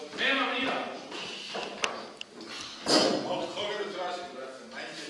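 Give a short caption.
Actors talking in Serbian during a stage comedy.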